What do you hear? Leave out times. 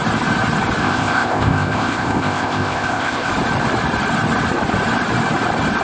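Six Yamaha 250 hp outboard motors running together at high speed: a steady engine drone over the rush of the boat's wake, with a few brief dropouts.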